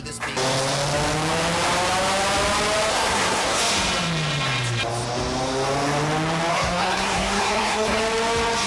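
Subaru WRX STi's turbocharged flat-four engine revving hard under load on a chassis dynamometer. Its pitch climbs steadily for about three seconds, drops back around the middle, climbs again, then falls away near the end.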